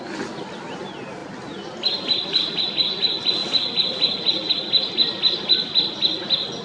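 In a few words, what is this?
rooster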